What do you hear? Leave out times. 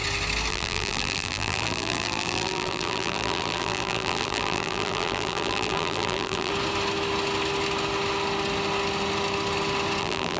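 Claas forage harvester running with a Kemper 345 six-row maize header fitted.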